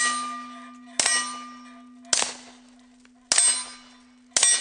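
Five suppressed shots from a Walther PPK/S .22 LR pistol with an Odin Works Nav 22 suppressor, fired with Winchester Wildcat 36-grain rounds at a steady pace of about one a second. Each shot is followed by a metallic ring that fades over about a second. The pistol cycles the Wildcat ammunition reliably from shot to shot.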